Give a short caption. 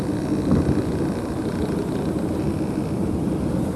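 Steady low rumble with a faint hum, from a passing container ship's engines heard across the water.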